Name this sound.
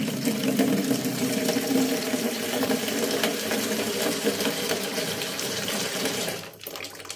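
water tap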